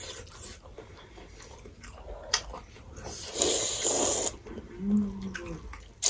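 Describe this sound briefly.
Close-miked eating sounds: wet mouth clicks and chewing.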